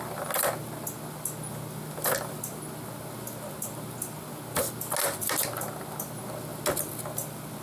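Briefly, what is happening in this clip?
Kittens playing: irregular light clicks, taps and knocks of paws on plastic toys, including an orange ball-track tower toy, with a few louder knocks scattered through. A low steady hum runs underneath.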